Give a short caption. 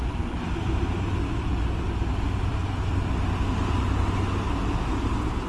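Tugboat's diesel engines running as it passes close, a steady low rumble.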